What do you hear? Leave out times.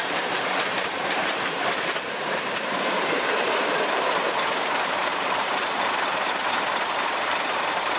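Freight train hauled by an electric locomotive rolling past close by: a continuous heavy rumble and rattle of wagon wheels with rapid clacks over the rail joints.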